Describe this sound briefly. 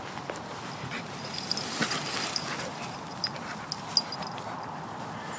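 A dog moving about in grass, rubbing and sniffing.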